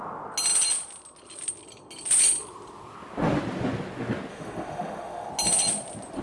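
A thunderclap about three seconds in, rumbling on to the end, with a few short bright high clinks before it and again near the end.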